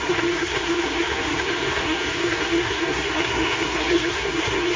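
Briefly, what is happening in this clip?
Electric stand mixer running steadily with its flat beater turning through a thick confectioners' sugar mixture in a stainless steel bowl.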